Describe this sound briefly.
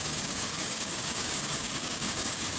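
Steady rain falling on a wet asphalt courtyard: an even hiss.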